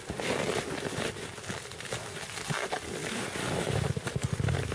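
Handling noise from baiting a setline by an ice hole: rustling and small clicks of clothing, tackle and a plastic bait box, with one sharp knock a little under three seconds in and a low rumble near the end.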